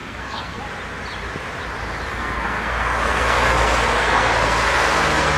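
A car driving by close on the road, its engine and road noise growing louder to a peak about three and a half to four and a half seconds in, with a few faint bird chirps near the start.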